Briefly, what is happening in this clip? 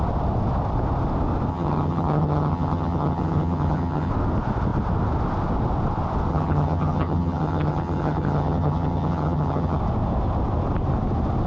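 Steady road and wind noise from a car driving along: tyre rumble and wind buffeting the microphone, unchanging throughout.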